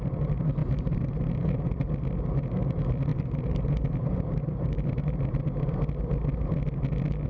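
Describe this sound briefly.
Steady wind rumble on a bicycle-mounted camera's microphone, mixed with tyre and road noise while riding along at speed, with a few faint brief ticks.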